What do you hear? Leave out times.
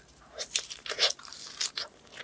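Close-miked ASMR eating of pizza.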